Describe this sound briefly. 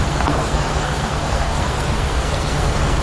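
Wind buffeting the microphone: a faint, steady low rumble with a few faint ticks.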